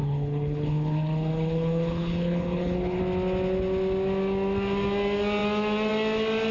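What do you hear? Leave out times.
Honda CRX Si race car's four-cylinder engine, heard from inside the cabin at high revs.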